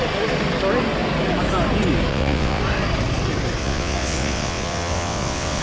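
Steady outdoor background noise with a low rumble, and people talking faintly in the background.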